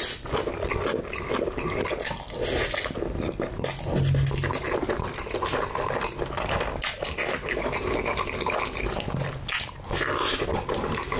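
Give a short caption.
Close-miked eating sounds: wet chewing and lip smacking of saucy Buldak carbonara instant noodles and a chunk of Spam.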